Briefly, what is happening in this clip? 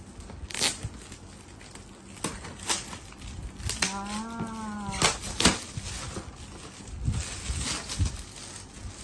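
Shiny metallic gift wrap crinkling and tearing in irregular crackles as a present is unwrapped by hand.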